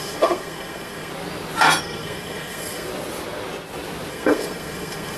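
Metal cookware being handled: a few short clinks and knocks of a pressure cooker and steel bowl, the loudest about one and a half seconds in and a softer one near the end.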